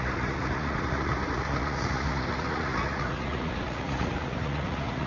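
Lorry diesel engines idling together, a steady low rumble, with a brief high hiss about one and a half seconds in.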